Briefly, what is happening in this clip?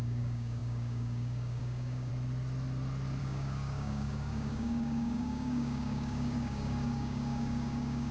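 Kawasaki Teryx4 side-by-side's V-twin engine running steadily at trail speed, heard from inside the cab.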